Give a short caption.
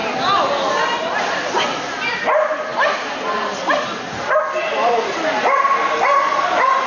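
A dog barking and yipping over and over in quick runs of short calls, with voices in the background.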